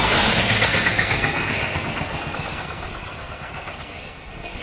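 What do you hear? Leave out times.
A train rolling past on the rails, its wheels clicking over the rail joints.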